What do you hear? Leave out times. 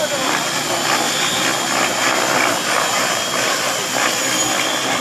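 Several radio-controlled model helicopters flying together overhead.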